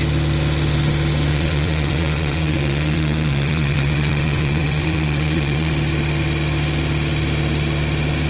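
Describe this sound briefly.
Skid-steer loader's engine running steadily.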